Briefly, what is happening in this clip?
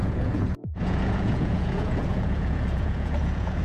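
Willys jeep's engine running with a steady low drone as it drives over a stony riverbed.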